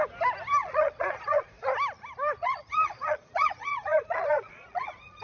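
A team of racing sled dogs barking and yelping together at the start line, eager to run. Short calls that rise and fall in pitch come several a second, overlapping at different pitches from many dogs at once.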